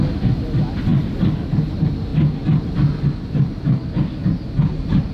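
Steam locomotive working slowly under load, its exhaust chuffing in an even beat of about three a second, with the steady hiss of steam venting from open cylinder drain cocks.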